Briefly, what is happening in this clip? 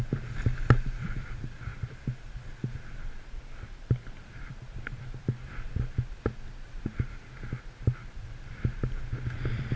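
Muffled, steady low rumble with frequent irregular thumps and knocks, heard through a body-mounted action camera as a rider descends through deep powder snow. The noise swells and fades with each turn.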